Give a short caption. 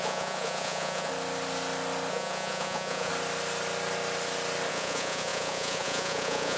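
A 3,100 PSI pressure washer running steadily, its engine's drone under the hiss of the high-pressure water jet blasting dirt off a car's paint.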